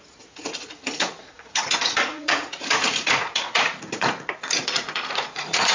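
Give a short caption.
Toy trains and pieces clattering and knocking on a wooden train-set table's track as a child pushes and handles them.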